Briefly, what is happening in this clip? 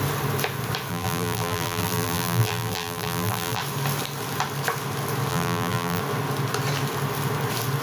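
Sticky (glutinous) fried rice sizzling in a nonstick pan while a plastic spatula stirs and scrapes through it, with frequent small clicks of the spatula against the pan.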